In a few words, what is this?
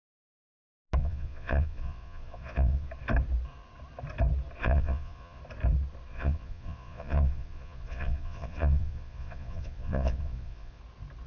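boat hull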